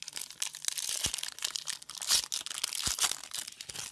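Plastic foil wrapper of a trading-card pack crinkling and crackling as it is torn and worked open by hand.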